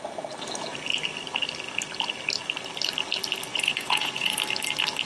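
Hot water poured from a thermos into a bowl: a thin, trickling splash that grows busier and louder after a second or so.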